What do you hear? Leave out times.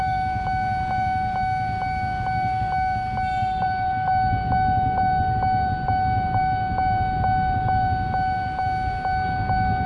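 Level-crossing warning bell ringing in a fast, even rhythm of strikes that run together into one steady high tone, over the low rumble of road traffic.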